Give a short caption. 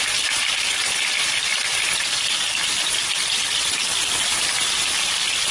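A whole scored pompano shallow-frying in hot oil in a pan: a steady sizzle dense with fine crackles.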